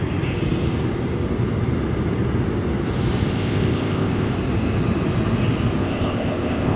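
Seoul Subway Line 6 train entering an underground station, a steady low rumble of wheels and running gear, with a burst of hiss about two and a half seconds in.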